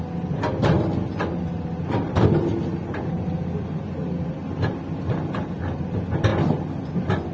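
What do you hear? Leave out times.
Hyundai hydraulic excavator's diesel engine running steadily as the bucket digs and lifts soil.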